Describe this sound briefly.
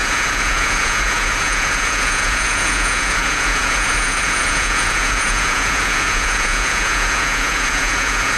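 Riding noise from a Honda CBF500 motorcycle at cruising speed.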